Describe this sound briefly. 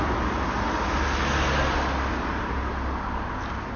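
Road traffic.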